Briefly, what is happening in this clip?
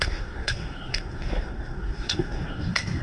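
A ribbed metal rod knocking and prying oysters off mangrove roots.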